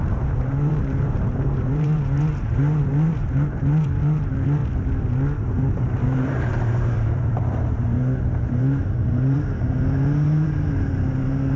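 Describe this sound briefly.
Small youth racing snowmobile engine heard from the sled itself, its pitch rising and falling over and over as the throttle is worked on and off.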